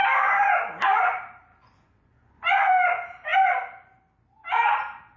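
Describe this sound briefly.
Bluetick Coonhound puppy barking in play at a cat: about sixteen short, pitched barks, mostly in quick pairs, with short pauses between them.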